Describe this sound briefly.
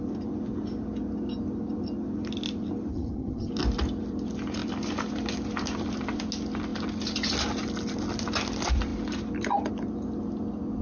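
Hand-cleaning of a northern puffer with a knife and fork.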